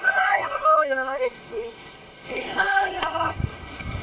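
Two drawn-out, wavering voice-like calls, each lasting about a second or more, with a brief faint one between them and a sharp click near the end of the second.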